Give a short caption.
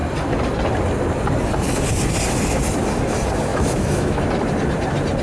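15-inch gauge miniature railway train running along the track: a steady rumble with wheels clicking over the rail joints.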